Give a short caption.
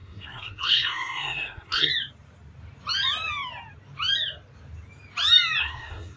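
Several very young kittens mewing over and over: short, high-pitched calls that rise and fall, one after another and often overlapping.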